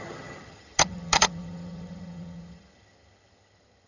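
Clicks on a computer keyboard and mouse while logging in: one click about a second in, then two in quick succession, over a faint low hum that fades out after about two seconds.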